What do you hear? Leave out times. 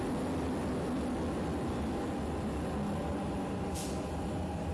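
Series 8000 metro train running into the station and slowing to stop. Loud wheel and motor noise carries a tone that falls slowly in pitch as it slows.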